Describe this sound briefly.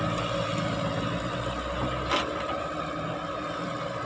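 Caterpillar crawler excavator's diesel engine running steadily under working load while it swings and digs.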